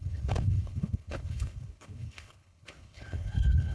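A rooster crowing faintly near the end, one long held call, over footsteps on a paved street and a low thump.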